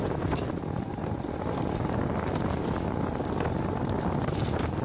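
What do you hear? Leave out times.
Wind buffeting the microphone of a bicycle-mounted camera while riding, mixed with tyre noise on the road.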